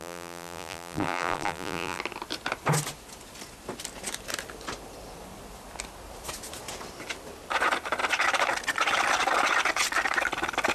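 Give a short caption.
Wooden stir stick scraping round a plastic tub of epoxy resin as it is mixed, in two long spells of steady scratching.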